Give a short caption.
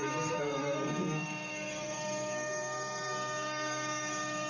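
Small CNC engraving router's spindle running with a steady whine as its cutter engraves an aluminium die plate.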